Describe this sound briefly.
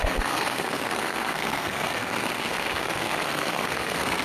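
Heavy rain falling steadily.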